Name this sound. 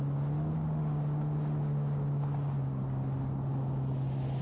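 jet ski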